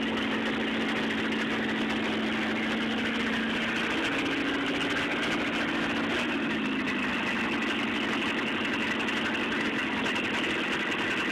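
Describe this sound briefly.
1964 Volkswagen Beetle's air-cooled flat-four engine running loud and steady through a merged (stinger) exhaust with no muffler, just after its first start on the new system.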